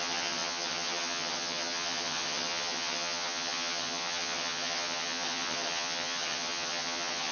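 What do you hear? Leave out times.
Dzhur-Dzhur waterfall: falling water making a loud, steady rush.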